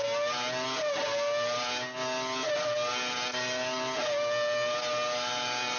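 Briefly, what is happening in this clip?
Renault Formula One racing engine running on a test bench at very high revs, its pitch wavering.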